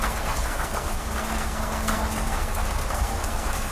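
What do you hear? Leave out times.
Steady rain pattering on a corrugated metal porch roof and wet ground, with a low rumble underneath.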